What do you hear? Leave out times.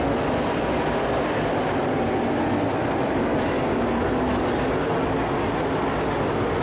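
A pack of dirt late model race cars running their V8 engines at racing speed around a dirt oval, a steady loud roar with no let-up.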